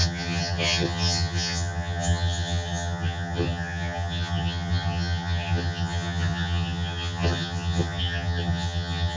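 Scattered short, high chirps and falling whistles over a steady low hum.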